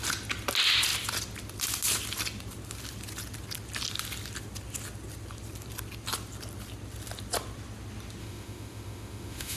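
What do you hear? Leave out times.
Plastic slime containers and their lids being handled and opened, giving scattered crinkling and crackling with long quiet gaps.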